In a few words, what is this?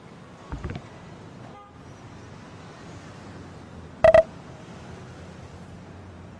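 car horn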